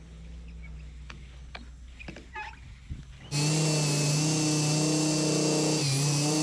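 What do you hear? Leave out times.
Handheld electric car polisher with a foam compounding pad running on a car's hood.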